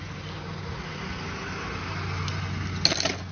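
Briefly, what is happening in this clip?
A car going past.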